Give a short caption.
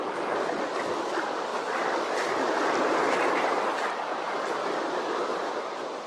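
Surf: a small wave breaks and washes up the beach in a long rush of water.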